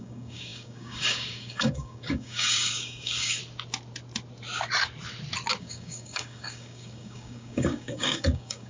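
Wood fire crackling and popping inside a titanium tent stove, with split wood knocking and scraping against the firebox as pieces are fed in. The sharpest knock comes about one and a half seconds in, a brief hiss follows, and dull thumps come near the end.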